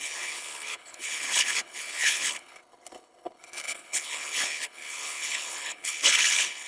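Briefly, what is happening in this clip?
Turning tool cutting a resin blank spinning on a wood lathe, roughing it toward a sphere.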